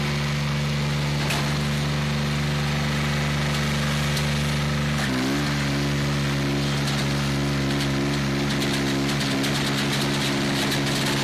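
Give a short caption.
Compact construction machine's engine running steadily close by.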